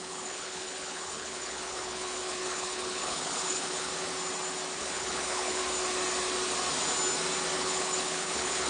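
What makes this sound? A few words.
vacuum cleaner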